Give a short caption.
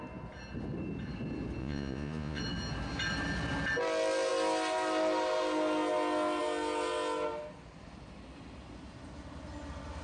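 Air horn of a BNSF freight train's lead locomotive sounding two long blasts.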